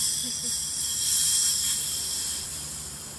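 Pressurised CO2 hissing from a charger into a soda siphon to recarbonate homemade orange soda that had gone flat. The hiss starts abruptly and fades slowly over about four seconds.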